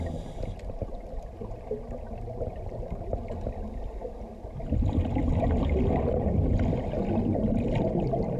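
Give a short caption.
Scuba diver breathing through a regulator, heard underwater.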